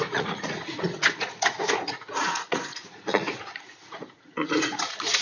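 Paper rustling and small knocks and clatter at the council desks, picked up by the desk microphones: a busy run of short, sharp clicks and scrapes, pausing briefly before resuming near the end.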